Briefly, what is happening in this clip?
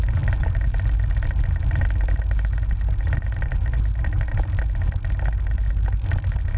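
Steady, loud low rumble of wind buffeting the microphone of a handlebar-mounted GoPro on a moving cyclocross bike, mixed with tyre and road vibration carried through the mount and scattered small knocks and rattles from the road surface.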